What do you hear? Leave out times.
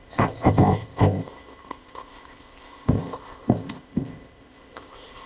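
Two carved wooden kuksa cups being handled and turned over in the hands.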